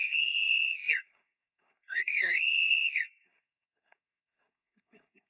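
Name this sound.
whistle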